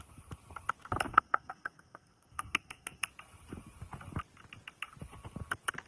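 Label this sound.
angle grinder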